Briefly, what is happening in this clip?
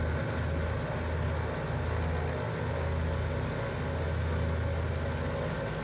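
Consolidated PBY-5A Catalina's Pratt & Whitney R-1830 Twin Wasp radial engines idling on the ground, with a deep, uneven throb that waxes and wanes.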